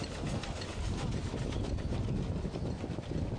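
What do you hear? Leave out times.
A 1/8-scale live steam model of the Pennsylvania Railroad Q2 duplex locomotive running past close by.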